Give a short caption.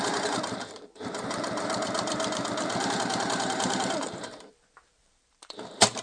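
Domestic sewing machine stitching a seam through folded patchwork fabric at a fast, even stitch rate.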